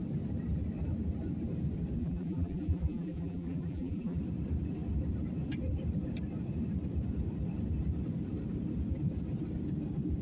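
Steady low rumble of jet engines and rushing air heard inside the cabin of an Airbus A320-family airliner in flight. Two faint clicks come about six seconds in.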